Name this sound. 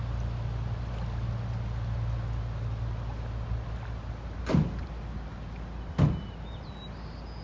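river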